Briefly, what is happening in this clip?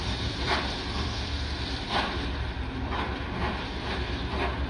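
Assault Fitness air bike pedaled standing: the fan spins with a steady whoosh and low hum.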